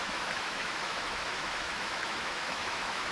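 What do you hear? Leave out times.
Small rocky stream running over a little cascade of stones, a steady rushing hiss.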